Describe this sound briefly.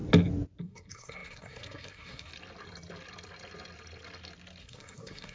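A faint trickle of white vinegar pouring from its bottle into a plastic water bottle, the liquid dribbling in quietly with small drips. It opens with a brief knock of the bottles being handled.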